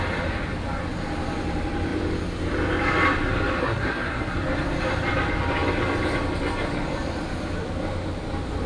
Ln., Sec., Xinyi Rd., Da’an Dist., Taipei City - next to the restaurant
Standing next to the restaurant, Road construction Sound